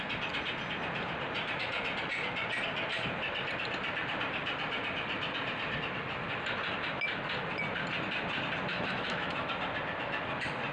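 Ratchet wrench clicking in quick runs of sharp clicks as it turns the housing bolts of an automotive A/C compressor, over a steady background hiss.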